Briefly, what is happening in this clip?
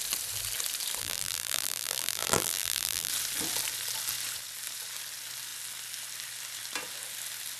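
Steak frying in oil in a nonstick frying pan: a steady sizzle with occasional sharp pops.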